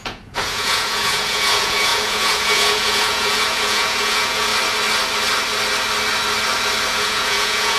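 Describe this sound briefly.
A handheld power tool working on a pine bed frame.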